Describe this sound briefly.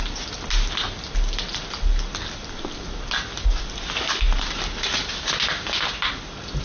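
Close-up eating sounds: chewing takeaway noodles, with wet mouth clicks and smacks and the occasional tap of a metal fork in a foil tray.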